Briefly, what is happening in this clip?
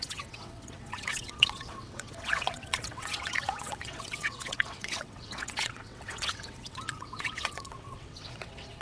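Water splashing and trickling in short, irregular bursts, as during a bath.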